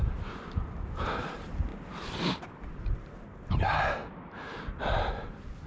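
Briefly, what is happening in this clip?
A man breathing hard from climbing.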